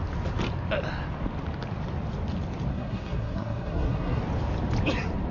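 Wind buffeting the camera microphone: a loud, continuous low rumble, with a few faint voices breaking through briefly.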